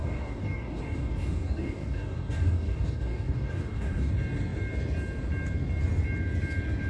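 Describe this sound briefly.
A CN freight locomotive's air horn sounds a chord of several tones.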